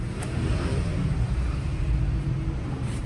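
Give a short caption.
A steady low rumble.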